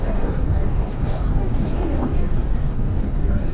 tokyo, airport, announcement
A short japanese announcement in the departure area
international city scapes - topographic field recordings and social ambiences
28 June 2011, 18:27